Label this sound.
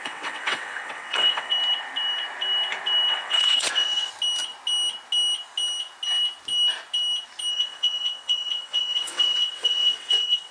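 warning buzzer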